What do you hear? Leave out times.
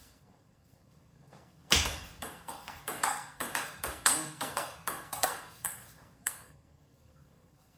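Table tennis rallies.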